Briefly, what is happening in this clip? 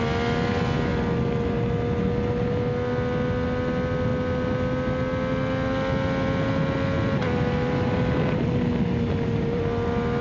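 MV Agusta Dragster 800 RR's three-cylinder engine heard from the rider's seat through a Fresco Trio Corse aftermarket exhaust with its dB-killer fitted, under a steady haze of wind noise.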